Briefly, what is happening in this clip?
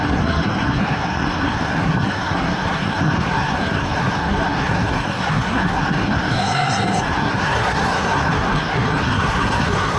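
Steady wind rushing over a bicycle-mounted camera's microphone at about 26 to 30 mph, with tyre noise on asphalt underneath.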